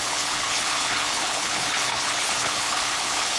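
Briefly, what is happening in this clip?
Shower spray hissing steadily on wet macaws and the stall, with a few short macaw squawks scattered through.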